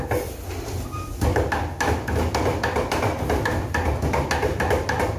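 Meat cleaver chopping raw meat on a thick wooden chopping block: rapid, uneven knocks, several a second, as the meat is minced. A steady low hum runs underneath.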